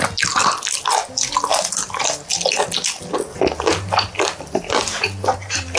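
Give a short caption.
Close-miked biting and chewing of oven-roasted chicken wings, with crunching and wet mouth sounds in a quick, uneven run.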